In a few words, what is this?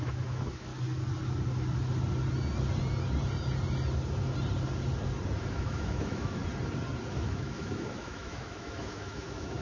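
motorboat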